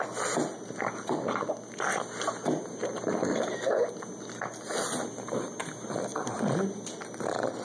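Pug puppy gnawing kernels off a corn cob held up to her: irregular chewing and mouth clicks, bite after bite.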